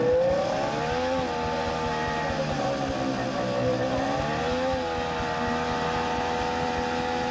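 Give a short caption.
Snowmobile engine running at a steady pitch.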